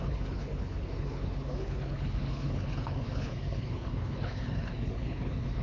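Outdoor market background: faint voices of people around, over a steady low hum, with one sharp click about three seconds in.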